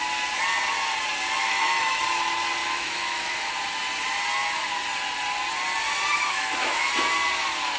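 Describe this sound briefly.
Eachine Fatbee FB90 micro quadcopter in flight: a steady, high whine from its small motors and propellers, its pitch wavering up and down as the throttle changes.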